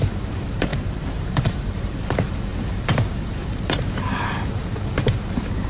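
Footsteps on a hard surface: sharp, evenly paced clicks about three every two seconds, stopping about four and a half seconds in.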